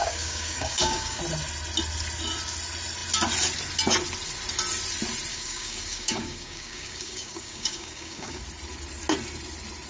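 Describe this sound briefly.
Onion-and-spice masala frying in a metal pot, sizzling steadily while a slotted metal spatula stirs it. The spatula gives sharp clinks against the pot about half a dozen times.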